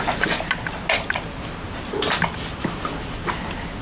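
Cardboard advent calendar box being opened and a small toy taken out and handled: scattered light clicks and soft rustles, a little louder about a second in and again after two seconds.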